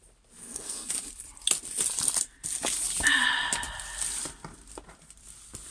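Diamond-painting kit packaging being unwrapped by hand: crinkling and tearing of paper and plastic wrapping with sharp rustles, and a brief squeaky scrape of card sliding against card about halfway through.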